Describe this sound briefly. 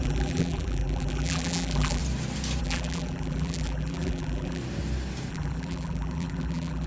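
Snow blower engine running steadily.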